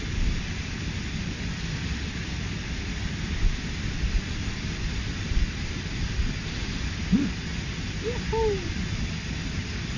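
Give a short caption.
Steady rushing of a flowing stream.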